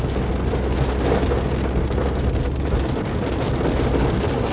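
Rain falling on the roof and windscreen of a moving Suzuki Baleno, heard from inside the cabin, over a steady low rumble of the engine and tyres on the wet road.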